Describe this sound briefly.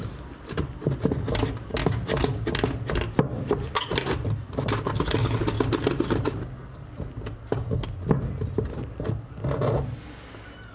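Plastic washing-machine pulsator being pulled off its shaft in the tub by hand.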